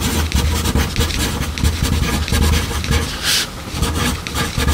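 Pencil writing on paper: faint, irregular scratching strokes as letters are written out.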